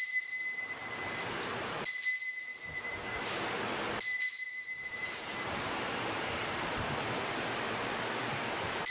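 Altar bell struck four times, each strike ringing out clearly and fading slowly, the last one near the end; rung at the elevation of the consecrated host.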